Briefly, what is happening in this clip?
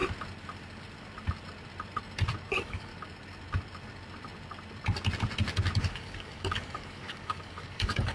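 Computer keyboard typing in short bursts of rapid key clicks, with isolated single clicks in between.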